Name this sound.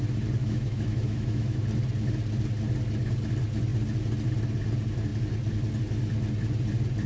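car engine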